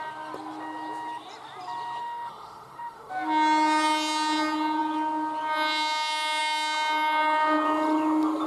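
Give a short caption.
EMU local train sounding its horn as it approaches.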